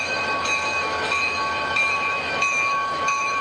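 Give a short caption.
Steady whine of heavy machinery in a diesel locomotive shop: several high tones held level over a dense rumble.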